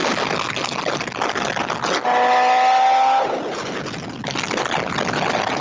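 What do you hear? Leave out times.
Heavy wind rush over a motorcycle-mounted microphone while riding at speed, surging in loudness.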